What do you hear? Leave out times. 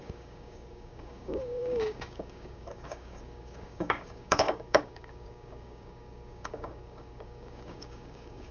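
A small screwdriver and small metal parts clicking and tapping as they are handled at a workbench: scattered light clicks throughout.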